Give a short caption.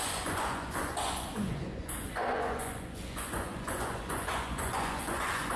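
Table tennis rallying: the celluloid-type ball clicking in quick succession off rubber paddles and the table tops, with overlapping rallies and people talking.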